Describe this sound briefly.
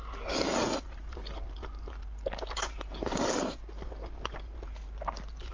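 Noodles being slurped from a bowl of spicy malatang broth, in about five bursts, with chewing sounds between them.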